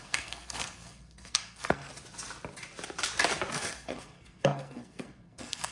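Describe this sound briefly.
Plastic bubble wrap crinkling and cardboard packaging rustling and scraping in irregular bursts as a handheld vacuum is pulled out of its box insert.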